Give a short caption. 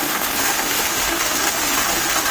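Water jet from a small electric water pump's outlet pipe pouring steadily into a plastic bucket as it fills, with the pump motor running underneath.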